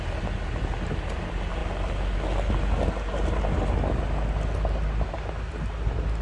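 Wind buffeting the microphone: a loud, steady, low rumble with gusty noise over it.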